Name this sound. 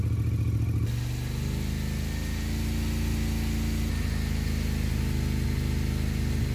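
motorcycle engine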